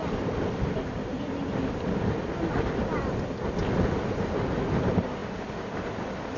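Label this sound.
wind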